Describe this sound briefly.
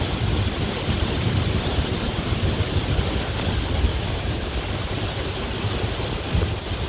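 Waterfall, water rushing down over rocks in a steady, even rush.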